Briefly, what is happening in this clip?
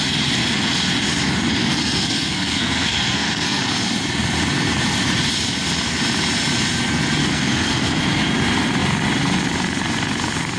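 Airbus (Eurocopter) EC135 P2 helicopter running on the ground, its twin turboshaft engines giving a steady whine over the whir of the turning main rotor and the shrouded fenestron tail rotor. The level holds even, with no spool-up or lift-off.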